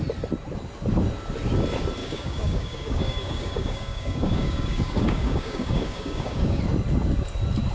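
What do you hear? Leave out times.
Spinning reel being cranked hard while fighting a fish, with a thin steady whine from its gears, over loud rumbling wind and sea noise on a small inflatable boat.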